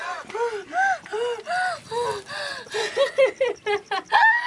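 A woman's voice making rhythmic gasping, huffing cries, about two a second, quickening after about three seconds, then a higher, drawn-out cry near the end.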